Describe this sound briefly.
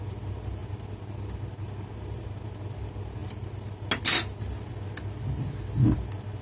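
Plastic clips of an Acer Aspire laptop's underside case snapping loose as the case is pried apart with a spudger: a few sharp clicks.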